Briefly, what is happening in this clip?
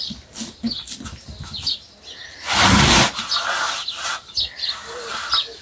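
Hands pressing and working a soft bread dough in a large aluminium basin, with faint soft pats and taps, while small birds chirp faintly in the background.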